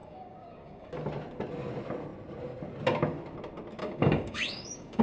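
A metal baking tray of baklava is slid into an oven, with clatters and knocks. A short rising squeak comes near the end, then a loud knock.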